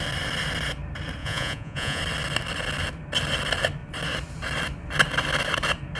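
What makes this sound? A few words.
spirit box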